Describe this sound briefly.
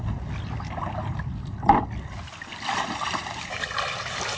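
Seawater splashing and sloshing around a small wooden boat as a bamboo fish trap is hauled up out of the water.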